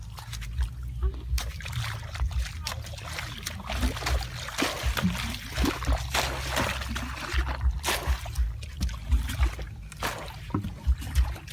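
Hoe chopping and scraping in wet mud and shallow muddy water, with irregular splashes and squelches.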